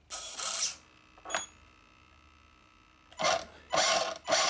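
Toy-grade RC car's electric motor, newly wired to a hobby-grade ESC, spinning up in four short bursts of throttle, the last lasting about two seconds. There is a short click about one and a half seconds in.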